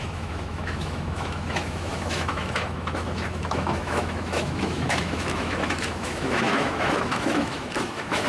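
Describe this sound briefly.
The hush of a crowded room of people writing on paper: scattered faint rustles, shuffles and small knocks over a steady low hum.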